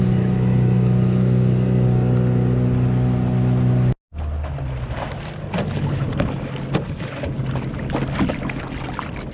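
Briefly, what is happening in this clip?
A small boat's outboard motor running steadily at cruising speed.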